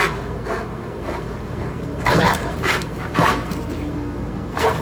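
A dog barking in short single barks during play, about half a dozen in all, most of them between two and five seconds in.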